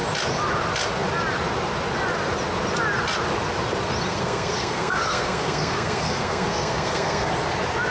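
Cheetah cubs chirping: short, high, bird-like chirps that come every second or two, some in quick pairs, over a steady hiss with a few sharp clicks.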